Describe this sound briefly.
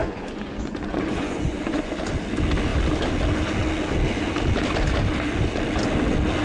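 Mountain bike rolling over a dirt trail: steady tyre rumble with constant rattling and knocking of the bike over bumps.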